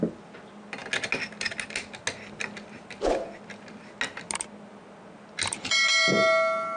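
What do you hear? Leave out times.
Clicks and taps of small metal parts and tools on a 3D printer's frame.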